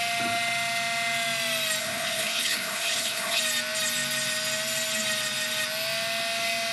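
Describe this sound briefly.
A Dremel rotary tool running at high speed with a steady whine, its spinning accessory pressed against a steel monkey wrench to clean the metal surface. The pitch dips and wavers slightly as the tool is loaded against the wrench.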